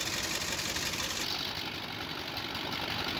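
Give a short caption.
Boat dredger's engine and centrifugal sand pump running steadily, with sand-water slurry gushing out of the discharge hose.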